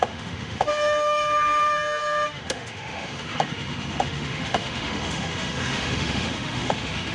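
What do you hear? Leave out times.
Cleaver chopping through fish on a wooden log block, sharp knocks at irregular intervals, over busy market noise with voices.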